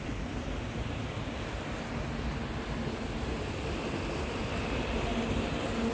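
Steady outdoor noise: a rushing hiss over a low rumble, with a faint hum growing stronger from about two-thirds of the way in.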